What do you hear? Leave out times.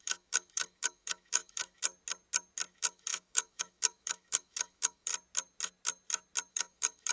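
Clock ticking steadily.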